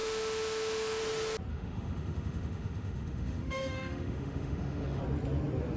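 Television static hiss with a steady beep, the sound of a broken-signal glitch effect, cutting off suddenly about one and a half seconds in. Then roadside background noise, with a short vehicle horn toot about four seconds in.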